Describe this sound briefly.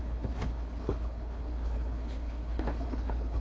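A Microsoft Surface Duo 2 phone is fitted into its cardboard retail box, making a few light clicks and taps.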